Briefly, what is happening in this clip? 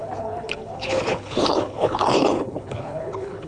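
Watermelon slices being bitten and chewed close to the microphone.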